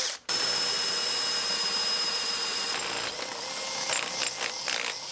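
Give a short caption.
An electric drill boring through a steel plate.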